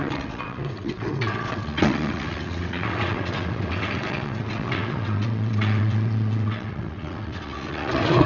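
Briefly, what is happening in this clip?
Demolition of a concrete silo.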